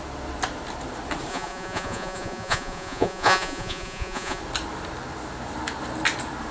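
Scattered small plastic clicks and taps from handling a Sony DSC-H10 compact camera as its battery door is opened and the battery released, the loudest click about three seconds in.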